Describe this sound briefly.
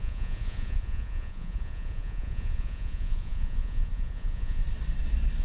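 Gloved hand rubbing against a microphone's mesh grille, giving a continuous, uneven low rumble of handling noise.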